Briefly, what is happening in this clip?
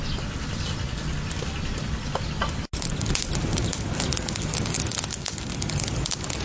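Burning charcoal crackling.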